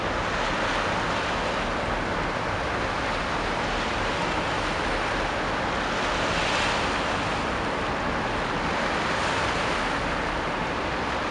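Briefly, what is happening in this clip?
Sea water washing and lapping, with wind noise over it.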